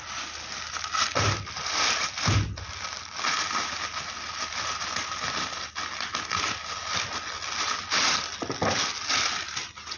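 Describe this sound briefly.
Clear plastic packaging bag crinkling and rustling as a folded suit is handled and pulled out of it.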